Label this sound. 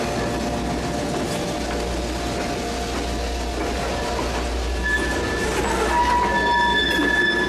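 freight train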